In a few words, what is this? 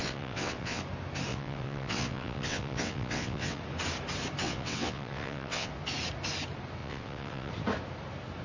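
spray can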